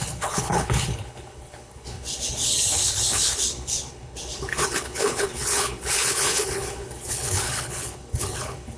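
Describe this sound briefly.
Hands squeezing and scraping sticky yeast dough for donuts in a metal bowl, making irregular rubbing sounds.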